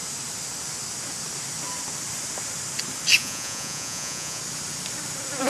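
Insects droning steadily at a high, even pitch, with a brief sharp sound about three seconds in and another short sound near the end.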